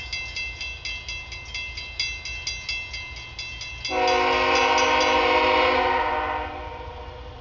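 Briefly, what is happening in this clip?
CSX diesel locomotive's air horn sounding for a grade crossing: three blasts, long, short, long, over a steady low rumble of the approaching train. A bell rings fast and steadily from just after the first blast until the last one ends.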